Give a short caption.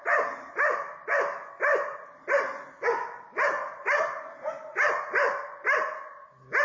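Hunting dog baying at a wild boar.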